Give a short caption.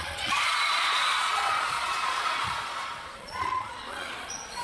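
Volleyball being hit back and forth in an echoing school gym, with sharp smacks of the ball.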